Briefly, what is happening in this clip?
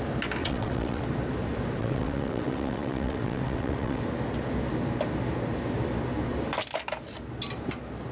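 Small sharp clicks and taps of a screwdriver against the sensor's plastic housing as it is handled and screwed together.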